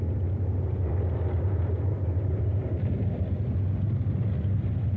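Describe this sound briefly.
Tracked armoured personnel carrier on the move.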